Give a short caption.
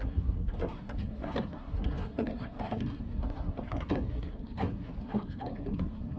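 Small fishing boat on the water: wind buffeting the microphone and water knocking against the hull, over a steady low hum, with frequent short knocks and clicks.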